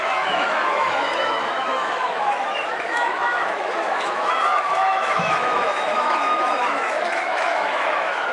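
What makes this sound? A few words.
crowd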